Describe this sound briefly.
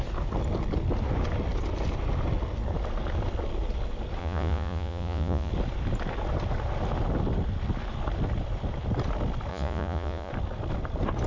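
Wind rumbling on the microphone of a mountain bike's handlebar camera during the ride, with frequent rattles and knocks from the bike on a rough track.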